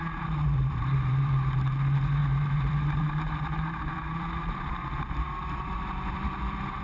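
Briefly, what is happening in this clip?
Comer cadet kart's two-stroke engine heard from on board at racing speed.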